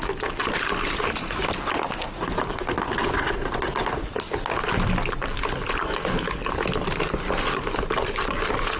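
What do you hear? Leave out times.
Alginate powder being poured from a crinkling foil bag into a plastic bucket of water and mixed quickly with a plastic spatula: wet stirring and scraping with many small crackles and clicks.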